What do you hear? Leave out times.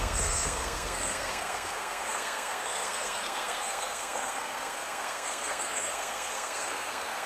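Tropical forest ambience.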